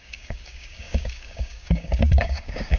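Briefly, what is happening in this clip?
Wading through a shallow, fast river: water sloshing and splashing around the legs.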